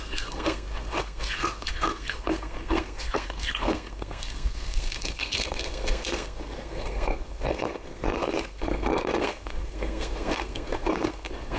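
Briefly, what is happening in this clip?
Close-miked crunching and chewing of shaved ice, many crisp crunches in quick, irregular succession.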